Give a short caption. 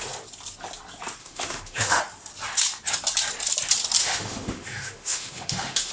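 Boston terrier puppy at play, mouthing and shaking a plush rope toy: a busy run of short scuffling and dog vocal noises, coming in two busier stretches.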